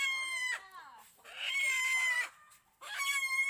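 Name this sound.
chicken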